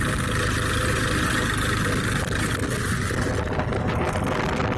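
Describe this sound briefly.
Farm tractor engine running steadily as the tractor is driven, heard from the driver's seat.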